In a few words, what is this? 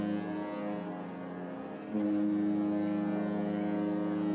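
ship horn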